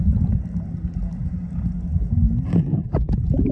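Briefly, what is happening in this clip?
Boat engine heard underwater: a steady low hum, with scattered clicks and knocks.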